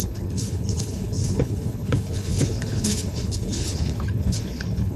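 Steady low hum inside a car cabin, with three light clicks about half a second apart from chewing food.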